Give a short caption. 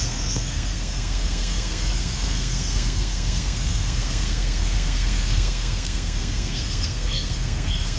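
Outdoor background with a steady low rumble and scattered short, high bird chirps.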